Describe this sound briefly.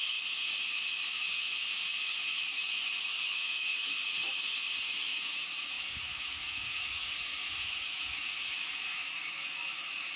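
A steady high-pitched hiss.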